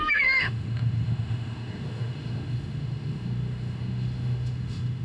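Kitten meowing once, a short, high, wavering cry at the start, over a steady low hum of road traffic.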